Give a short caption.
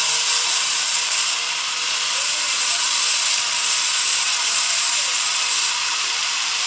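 Large sawmill band saw running, its blade ripping lengthwise through a young pine log on the feed carriage.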